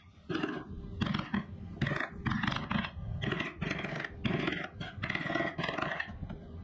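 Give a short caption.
Wood being worked by hand.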